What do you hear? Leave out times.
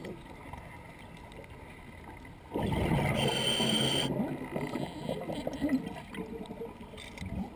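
Scuba diver breathing through an open-circuit regulator.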